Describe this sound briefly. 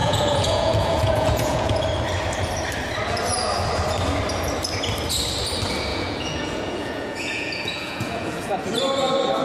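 Handball game in a sports hall: players shouting and calling to each other over the ball bouncing on the court floor, all echoing in the large hall.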